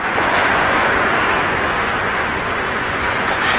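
Hockey skate blades carving and scraping across rink ice as several players skate hard, a steady hiss with a faint tick or two near the end.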